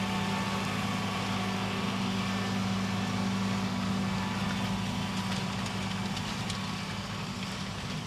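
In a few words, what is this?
tractor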